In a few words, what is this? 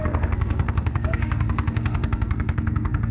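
helicopter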